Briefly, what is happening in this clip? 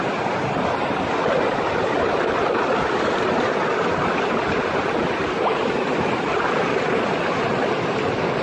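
Fast-flowing river rushing over rocks: a steady wash of water noise.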